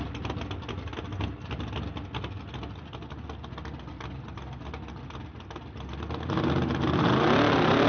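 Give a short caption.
Hemi V8 engine of a Pro Stock-style Dodge Stratus drag car running at low speed with a rough, crackling idle.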